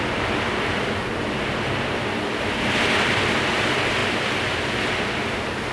Daren St., Tamsui Dist., New Taipei City - typhoon
typhoon, wind
Zoom H2n MS+XY
New Taipei City, Taiwan, 28 September 2015